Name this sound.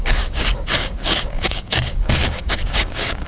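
digging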